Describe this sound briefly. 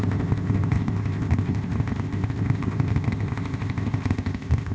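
Mud Buddy Sport V 44 mud motor's engine starting and running loud through an unbaffled VooDoo Performance exhaust.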